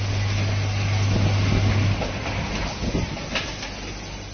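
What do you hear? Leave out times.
Automatic wire crimping machinery running: a steady low hum under a haze of hiss, with a few sharp clicks.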